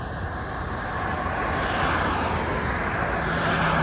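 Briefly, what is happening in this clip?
A vehicle passing on the highway.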